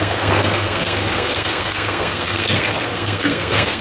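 Breadcrumb-coated pomfret pieces deep-frying in hot oil: a steady sizzle with scattered crackles and pops.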